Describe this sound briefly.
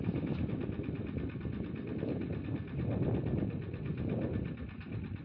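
Two-wheel walking tractor's single-cylinder diesel engine running under load as it pulls a plough through the soil.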